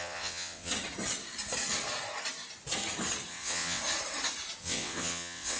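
Automatic square tin-can production line clanking about once a second as it indexes the cans along, with metallic rattling between the strokes.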